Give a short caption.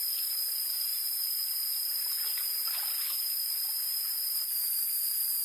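Steady shrill drone of forest insects, one high tone over a hiss, with water splashing and sloshing here and there as a man wades and works a net in a shallow stream.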